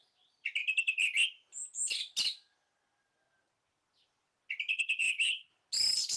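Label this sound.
thrush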